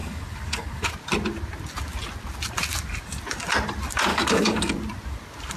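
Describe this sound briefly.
1930s Fordson tractor engine being hand-cranked from cold.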